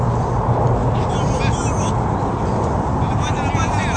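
Distant shouting voices of players and onlookers at an outdoor soccer match, in short high calls about a second in and again near the end, over a steady low rumble.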